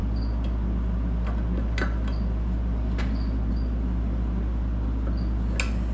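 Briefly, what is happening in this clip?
Hand tools and parts being handled at a workbench and tool chest: several separate clinks and clunks scattered through, over a steady low hum.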